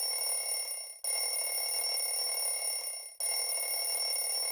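A bell ringing in long bursts of about two seconds each, with short breaks between them.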